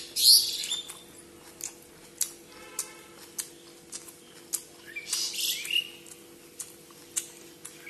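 Birds chirping in quick runs of short rising chirps near the start and again around the middle, over a steady low hum. Scattered single clicks of chewing and lip smacking come from someone eating rice and fish by hand.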